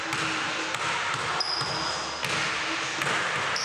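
A basketball bouncing on a hardwood court floor a few times, with short, high sneaker squeaks about halfway through and near the end.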